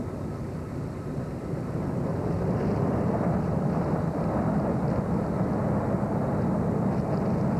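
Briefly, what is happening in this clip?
Engine and road noise of a moving car, heard from inside the car as a steady low drone.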